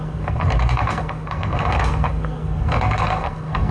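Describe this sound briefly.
Die-cast toy Volkswagen bus rolled back and forth by hand over a textured mat.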